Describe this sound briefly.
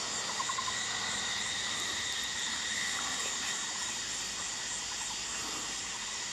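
Steady, unbroken insect chorus with a constant high-pitched drone.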